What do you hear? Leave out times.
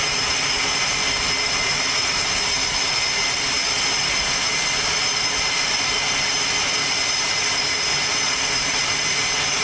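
Jet engines running steadily on an aircraft carrier's flight deck: a constant loud rushing noise with a steady high-pitched whine over it.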